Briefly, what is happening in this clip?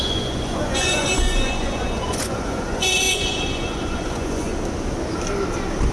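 Car horns honking in three short blasts over traffic noise and voices.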